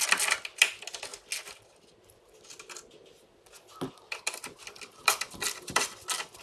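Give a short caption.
Ratchet spanner clicking in fast runs as bolts are undone.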